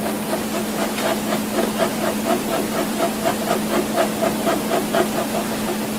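Technical pen nib scratching short strokes on paper in a quick, even rhythm of several strokes a second, over a steady low hum.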